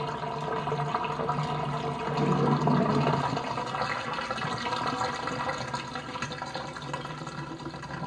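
Water draining out of a stainless-steel kitchen sink after washing collard greens, a steady gurgle down the drain that slowly fades toward the end as the basin empties.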